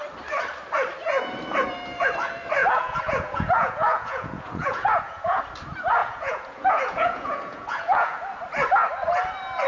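Dog barking and yelping over and over, about once or twice a second, with a few drawn-out high whines between the barks.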